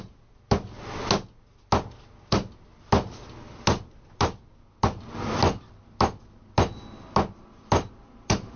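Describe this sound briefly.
Hand, fingertip and fist strikes on a leather pillow makiwara resting on a wooden desk.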